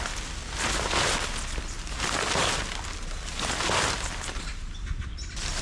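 Rustling and handling noises of camping gear being packed up, in repeated swells, with two sharp knocks about two and three and a half seconds in, over a low steady rumble.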